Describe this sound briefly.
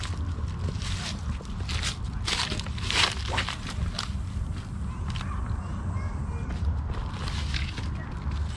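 Footsteps crunching and shuffling over dry fallen leaves and loose stones, a run of irregular short crackles, under a steady low rumble.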